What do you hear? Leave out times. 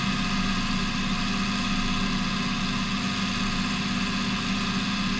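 Massey Ferguson 6480 tractor's six-cylinder diesel engine running, loud and close, heard from outside beside the bonnet.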